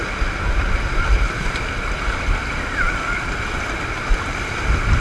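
Steady rush of water running down the water-slide flumes, with wind buffeting the microphone as a low rumble. A faint distant voice about three seconds in.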